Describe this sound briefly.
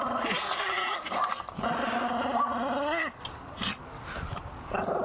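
Agitated, angry dog growling and whining in long, drawn-out vocalisations.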